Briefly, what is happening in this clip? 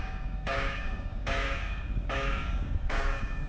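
Metal being struck in a steady rhythm.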